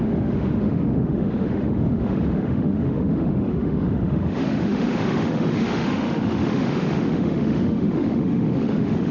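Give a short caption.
Wind buffeting the microphone over the rush of churned water along the steamship's hull and wake.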